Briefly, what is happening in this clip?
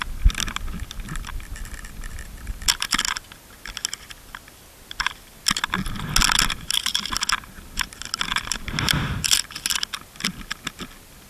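Knocks and rattles picked up underwater by a camera mounted on a fishing line as it is jerked and spun about: a few scattered single knocks.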